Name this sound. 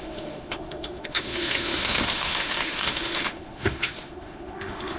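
siren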